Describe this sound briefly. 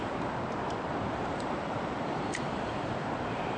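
Steady rush of flowing stream water.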